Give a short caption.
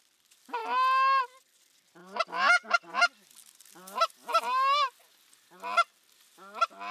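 Canada goose honks and clucks: an irregular string of about twenty loud calls, each breaking sharply in pitch.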